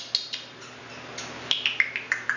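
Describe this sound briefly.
Timneh African grey parrot making a run of sharp clicks.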